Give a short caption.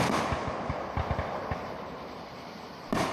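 Aerial firework shells bursting in quick clusters of sharp bangs, each group trailing off in a rolling echo.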